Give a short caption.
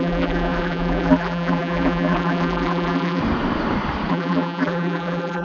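Waterfall rushing steadily.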